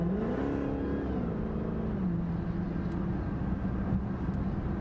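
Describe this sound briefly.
Cabin sound of a Dodge Charger SRT Hellcat's supercharged 6.2-litre V8 cruising on the freeway, a steady drone under road noise.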